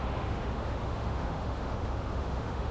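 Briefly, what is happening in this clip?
Steady hiss of rain and traffic on a wet street.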